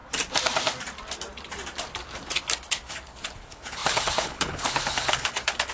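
Airsoft electric guns (AEGs) firing: a short rapid burst of clicks just after the start, scattered single shots, then a longer, dense run of rapid fire from about three and a half seconds in.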